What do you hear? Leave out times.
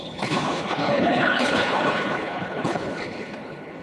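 Badminton rackets striking the shuttlecock in a rally.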